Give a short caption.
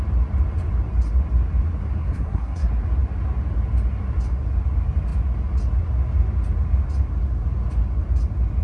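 Steady low rumble inside a container ship's bridge at sea, with faint, irregular ticking above it.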